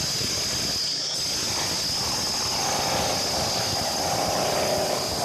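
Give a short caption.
Electric demolition hammer with a chisel bit chipping floor tile off a concrete slab: loud, continuous rapid hammering and chattering of the bit against tile and concrete, stopping briefly a few times.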